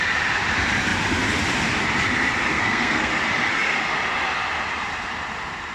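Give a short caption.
Freight train running through a station at speed.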